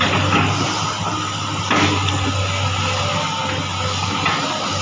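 SANY SY215 hydraulic excavator's diesel engine running steadily while its chopper bucket strikes and chops through a palm trunk, with one sharp crack about two seconds in and a few lighter knocks.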